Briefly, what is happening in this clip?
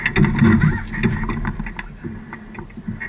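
Indistinct voices and scattered clicks.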